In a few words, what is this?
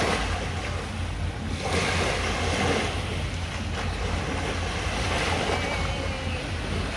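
waves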